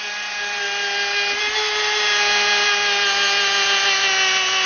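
Handheld rotary tool (Harbor Freight Dremel-type) running at low speed with a small buffing bit pressed against metal. It gives a steady whine whose pitch sags slightly while it grows gradually louder.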